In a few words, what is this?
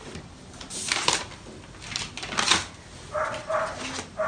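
animal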